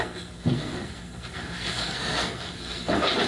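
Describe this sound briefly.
A fabric bag and clothes being handled and packed: several short rustling, scraping strokes.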